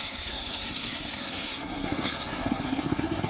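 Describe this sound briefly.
Homemade engine-driven circular sawmill running steadily with a high whine.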